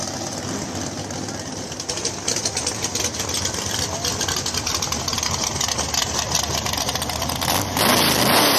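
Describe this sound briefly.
Drag race car engines running loudly at the line.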